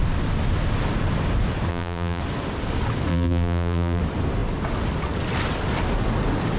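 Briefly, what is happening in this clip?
Sea surf washing against a rocky shore, with wind buffeting the microphone. A couple of brief knocks stand out.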